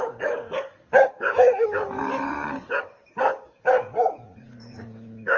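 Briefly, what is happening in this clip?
Several dogs barking and yelping in rapid short bursts.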